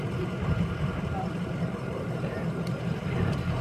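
Shuttle bus engine idling steadily with a low rumble, heard from inside the cab.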